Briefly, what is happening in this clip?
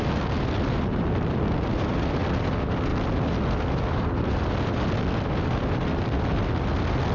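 Aerolite 103 ultralight aircraft in flight: its engine running steadily at cruise, under a loud, even rush of wind over the microphone in the open cockpit.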